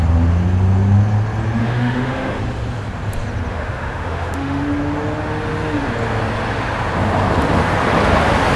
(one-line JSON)
{"title": "Seminary Av:Outlook Av, Oakland, CA, USA - Highway", "date": "2019-10-26 04:00:00", "description": "I sat alongside a bend where cars tend to zip by and recorded their sounds with a Zoom H4n recorder.", "latitude": "37.78", "longitude": "-122.18", "altitude": "44", "timezone": "America/Los_Angeles"}